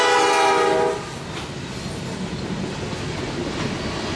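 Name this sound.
freight train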